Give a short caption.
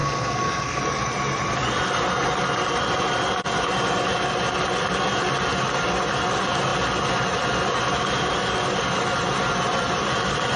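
KitchenAid stand mixer running steadily, its wire whisk beating heavy cream on the way to butter: a continuous motor hum with a few steady tones.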